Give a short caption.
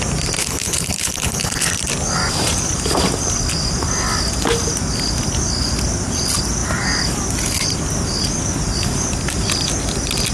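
Scissors snipping open small plastic Maggi masala seasoning sachets, with crinkling of the wrappers and scattered sharp clicks.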